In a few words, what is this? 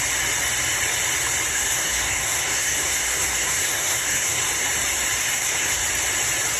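faucet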